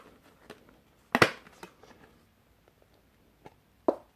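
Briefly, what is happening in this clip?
Clicks and plastic clatter of Blu-ray discs being pressed onto and pried off the hub of a clear plastic multi-disc case.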